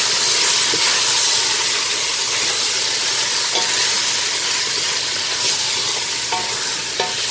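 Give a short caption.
Meat, onions and spices sizzling as they fry in a large stainless steel pot, with a few light knocks now and then.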